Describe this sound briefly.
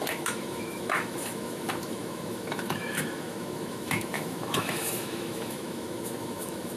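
Scattered small clicks and taps from handling multimeter test leads: an alligator clip clamped onto the fuel level sending unit's terminal and the lead plugs worked at the multimeter's jacks.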